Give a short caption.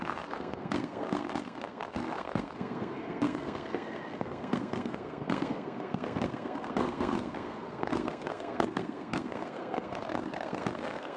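Large aerial fireworks display: a dense, continuous barrage of shell bursts, the bangs overlapping one another.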